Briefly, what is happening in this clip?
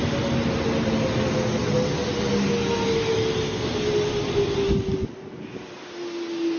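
Kintetsu electric train running in along the station platform: wheels rumbling on the rails while its traction motors whine, the pitch falling steadily as the train slows for its stop.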